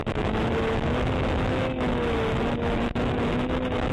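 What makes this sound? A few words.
snowmobile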